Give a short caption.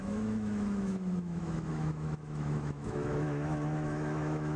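Turbocharged 13B rotary engine of a Mazda RX-7 FC3S heard from inside the cabin, pulling hard on track with revs rising and falling through the corners.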